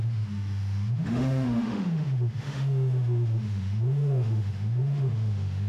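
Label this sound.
car engine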